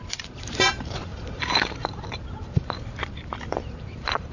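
Steel pry bar knocking and scraping against a saw-cut concrete curb, a series of sharp knocks with gritty crunches as a wedge of the curb is broken loose.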